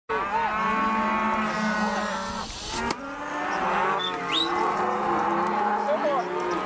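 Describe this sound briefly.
A herd of penned cattle mooing, many overlapping calls at once.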